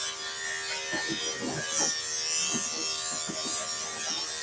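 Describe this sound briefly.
Corded electric pet clippers running with a steady buzz as the blade is worked through a small dog's coat.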